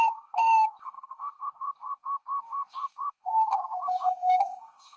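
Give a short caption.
Perkutut bangkok (zebra dove) singing steadily.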